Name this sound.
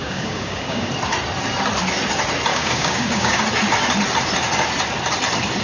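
packaging machine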